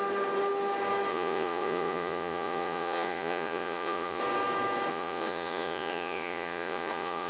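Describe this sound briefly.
CNC router spindle running with a steady high whine while routing a wooden door panel, over a rushing cutting noise.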